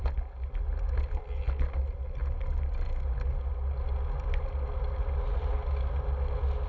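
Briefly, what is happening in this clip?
Steady wind rumble on a GoPro's microphone as a road bike rolls along an asphalt bike path.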